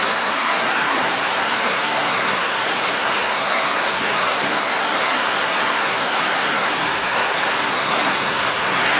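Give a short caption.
Shallow stream running through a sandstone slot canyon and splashing down small rock ledges.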